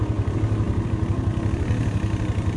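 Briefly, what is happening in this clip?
ATV engine running steadily under load while the quad wades through a flooded, muddy trail.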